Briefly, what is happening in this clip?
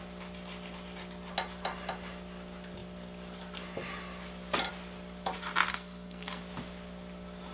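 Scattered short clicks and scrapes of a butchering knife working against bone and joint as a deer's hind quarter is cut free along the sacrum, over a steady low hum.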